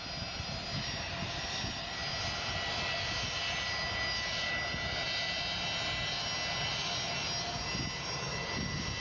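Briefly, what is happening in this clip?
Jet airliner engines running: a steady high whine over a broad rumble.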